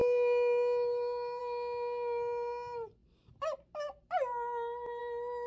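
Alaskan Malamute howling: one long, steady howl of about three seconds, two short yelps, then a second long howl that rises briefly as it starts.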